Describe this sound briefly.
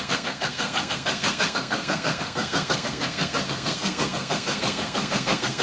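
Victorian Railways K class steam locomotive K153 approaching under steam, its exhaust chuffing in an even rhythm that grows steadily louder as it draws near.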